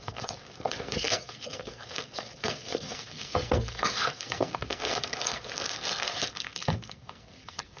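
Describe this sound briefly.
A Panini Prizm World Cup trading-card box being torn open and its foil-wrapped card packs crinkling as they are pulled out and stacked, an irregular run of crackles with several sharper, louder ones.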